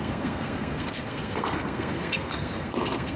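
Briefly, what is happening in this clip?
Tennis rally sounds: sharp pops of a tennis ball struck by racquets and bouncing on a hard court, with shoe steps.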